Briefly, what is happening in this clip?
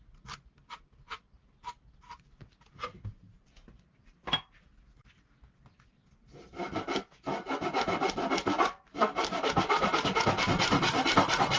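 Handsaw cutting through a small softwood block with rapid back-and-forth strokes.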